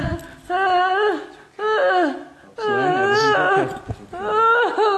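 A woman whimpering and moaning as she cries in distress during a medical episode: several drawn-out, wavering moans with short breaks between them.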